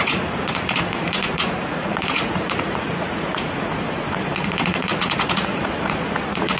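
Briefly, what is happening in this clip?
A domestic cat chattering: quick dry clicks of its jaws in short bursts of a few clicks each, with pauses between, faint overall.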